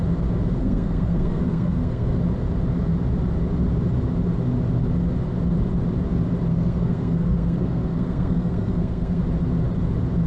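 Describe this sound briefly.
A car's engine and tyres rumbling steadily, heard from inside the cabin while it drives along at road speed.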